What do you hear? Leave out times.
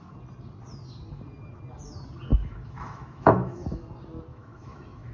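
Small birds chirping in short, quick falling calls, over a few dull knocks.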